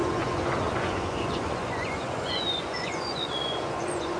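Wild birds chirping and whistling in short calls, most of them in the middle of the stretch, over a steady open-air background hiss and a faint steady hum.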